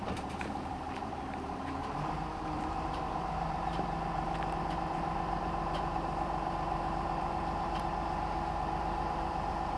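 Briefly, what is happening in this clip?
Tractor engine and hydraulic pump powering the rams that lift a side-tipping grain hopper trailer's body.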